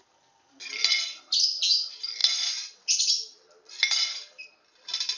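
Metal fork scraping and clattering on a ceramic plate as a blue masked lovebird grabs it with its beak and drags it about. It comes in about six short rattling bursts.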